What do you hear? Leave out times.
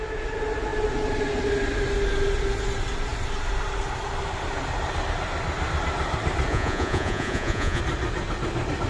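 Locomotive passing at speed with a long container freight train.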